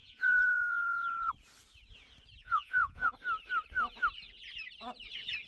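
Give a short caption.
A flock of young chickens cheeping continuously, with many high, overlapping peeps.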